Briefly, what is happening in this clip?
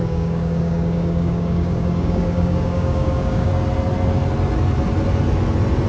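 A Honda car's engine, heard from inside the cabin, accelerating hard through the gears on the highway.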